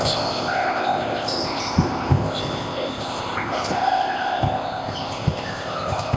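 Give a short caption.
Basketball game in a large echoing gym: a ball bouncing on the hardwood court, sneakers squeaking a few times, and players and spectators calling out throughout.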